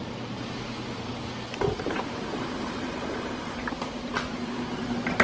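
Arno 40 cm electric fan running steadily: a whooshing airflow with a low hum. There is a knock about one and a half seconds in, after which the hum sits higher, and a few sharp clicks near the end as the fan's control button on its base is handled.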